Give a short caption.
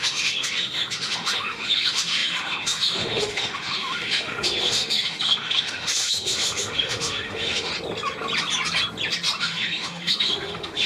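A flock of budgerigars chattering without a break: a dense, steady mix of rapid squawks and chirps.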